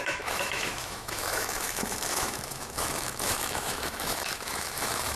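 Clear plastic packaging bag crinkling and rustling as a sealed vacuum accessory is lifted out and handled, with irregular small crackles throughout.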